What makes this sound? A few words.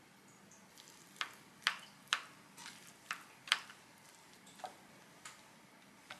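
plastic container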